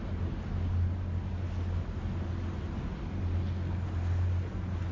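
A boat's engine running steadily at low speed, a low hum, with water washing along the hull and wind buffeting the microphone.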